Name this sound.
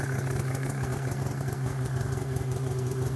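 snowmobile engine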